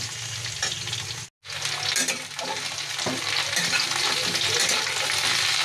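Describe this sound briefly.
Sliced teasle gourd and potato pieces frying in hot oil in a kadai, sizzling steadily, while a metal spatula stirs and scrapes them, with scattered clicks against the pan.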